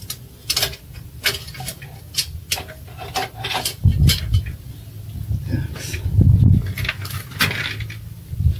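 Irregular metallic clicks and clinks from hands working on a bicycle, with heavy low thumps of the camera being handled from about four seconds in.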